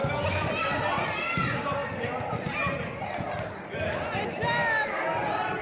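Spectators and players talking and calling out over one another in an echoing gym, with the thuds of a basketball being dribbled on the floor.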